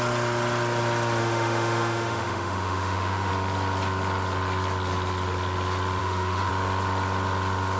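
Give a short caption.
A river boat's engine running loudly and steadily under way, with water noise.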